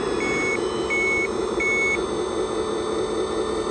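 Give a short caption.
Reversing beeper of a radio-controlled Volvo A40G 6×6 articulated dump truck model sounding four evenly spaced high beeps.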